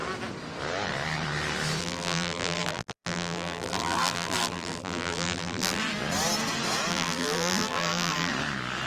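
Dirt bike engines revving up and down, the pitch rising and falling again and again, with more than one engine heard at once. The sound cuts out briefly about three seconds in.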